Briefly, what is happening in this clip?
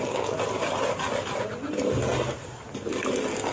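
Wooden spoon stirring and scraping roasting semolina around a metal pot, with irregular knocks of the spoon against the pot.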